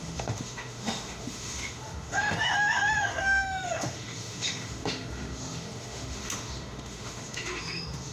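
A rooster crows once, about two and a half seconds in, in a single call lasting over a second that falls away at the end. A few sharp clicks are heard before and after it.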